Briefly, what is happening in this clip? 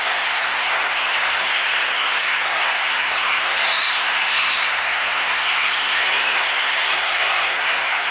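Large concert audience applauding steadily, with short high whistles scattered through the clapping.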